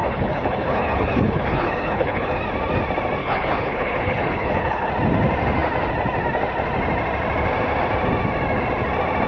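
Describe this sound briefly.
Adventure motorcycle engine running at low speed, its pitch rising and falling gently as the throttle changes.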